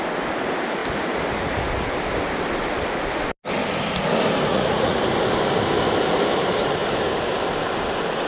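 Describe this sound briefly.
River water running over gravel shallows: a steady rush.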